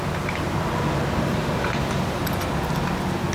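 Scattered light metallic clicks and taps from a wrench and threaded rod ends being worked onto the pneumatic cylinder rods, over a steady low hum.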